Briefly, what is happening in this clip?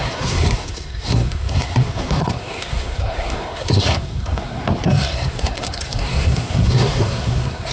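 Axial SCX6 1/6-scale RC rock crawler climbing a boulder: its electric drivetrain runs in short spurts while the tyres and chassis scrape and knock against stone.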